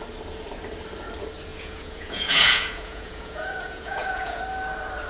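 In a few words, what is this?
rooster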